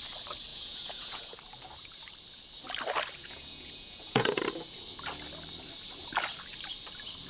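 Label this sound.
insects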